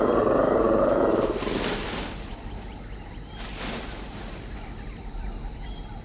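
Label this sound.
colobus monkey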